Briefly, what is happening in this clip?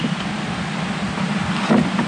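Scattered light clicks and knocks of a screwdriver backing out screws and a flush-mount LED light pod being worked loose from a plastic bumper.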